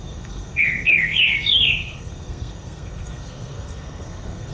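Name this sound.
green-winged saltator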